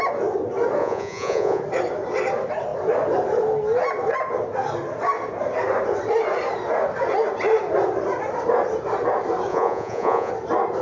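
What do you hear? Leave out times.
Many dogs in a shelter kennel block barking, yipping and whining at once, a continuous overlapping din with no pauses.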